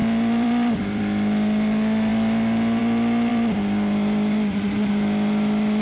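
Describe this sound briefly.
Formula Renault 2.0 race car's 2-litre four-cylinder engine heard from the cockpit, running hard and stepping up through sequential gear changes.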